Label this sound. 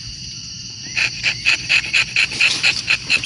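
insects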